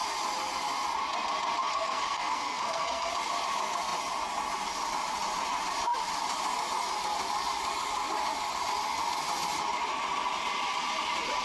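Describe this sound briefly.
Large sawmill band saw running with a steady whine as a log is fed through its blade.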